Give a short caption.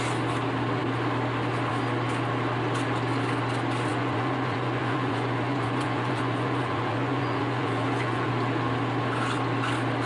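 Small kitchen knife scraping and cutting the peel off a plantain.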